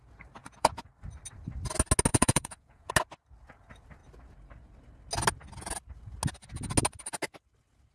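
Several short bursts of rapid clicking, like a ratchet, with scattered single knocks and scrapes, as clamps and hand tools are worked on a clamped timber beam.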